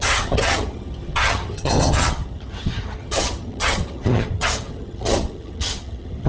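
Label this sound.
hissing strokes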